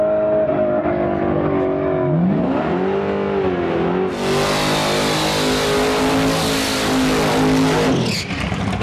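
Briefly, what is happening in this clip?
Boosted, manual-shift Pontiac GTO drag car launching hard off the line and running down the strip. The engine pitch climbs and drops back at each gear change while the car fades into the distance.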